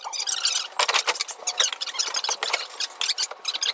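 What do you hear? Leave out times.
Irregular light clicks and knocks of work in the hull.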